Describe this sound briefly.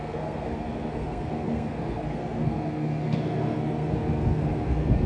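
A machine running steadily, a constant hum of unchanging pitch over a low rumble.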